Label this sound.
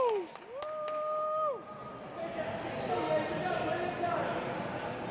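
martial arts sparring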